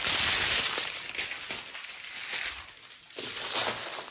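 Thin plastic crinkling as small bags of diamond painting drills and plastic packaging are handled. It is loudest in the first second, fades, and comes back briefly near the end.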